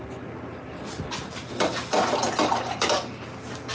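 A paintbrush working thick acrylic paint: four or five short scrubbing strokes in quick succession near the middle.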